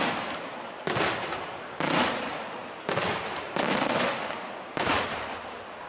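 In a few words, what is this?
fireworks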